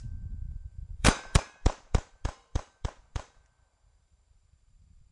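GSG 1911-22 pistol (a .22 LR 1911) fired in a rapid string of eight shots, about three a second, each a sharp crack with a short ring-out. The first two shots are the loudest.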